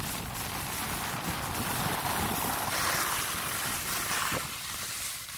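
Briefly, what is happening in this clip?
Skis sliding and scraping over groomed snow, with wind rushing over the microphone.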